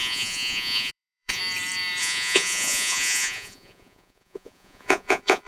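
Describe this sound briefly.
Battery-powered Badger paint stirrer running with a thin, high, steady buzz as it spins in a pot of isopropyl alcohol to clean its shaft.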